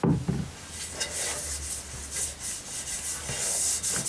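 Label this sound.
hand rubbing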